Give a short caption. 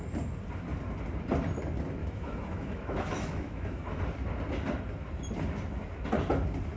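Electric train running along its line, heard from the driver's cab: a steady rumble of wheels on rails, broken by irregular sharp clacks as the wheels pass rail joints.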